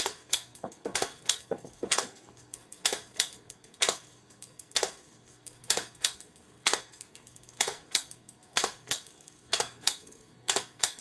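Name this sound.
solenoid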